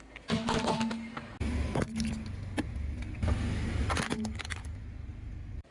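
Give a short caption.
A car tyre rolling over and crushing objects, plastic among them.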